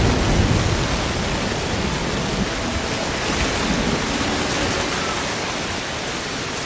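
Heavy rain falling: a dense, even hiss that slowly gets quieter.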